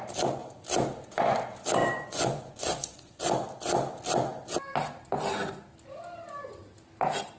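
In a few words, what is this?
knife chopping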